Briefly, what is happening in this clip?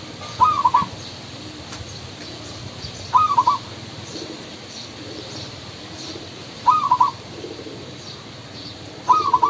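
Zebra dove cooing.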